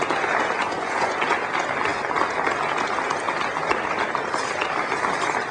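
A roomful of people applauding steadily, celebrating the successful separation of the satellite from the Ariane 5.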